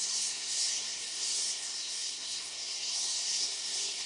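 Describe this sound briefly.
Oxy-fuel torch flame hissing steadily as it is held on the steel of an excavator stick, heating it, with brief louder flares now and then.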